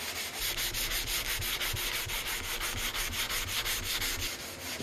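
Hand block sanding with 320-grit paper on a yellow sanding block over guide-coated 2K high-build primer on a car's rear quarter panel, a steady gritty rasp in quick, even back-and-forth strokes. This is the block-out stage that levels the primer and shows up low spots and sand scratches.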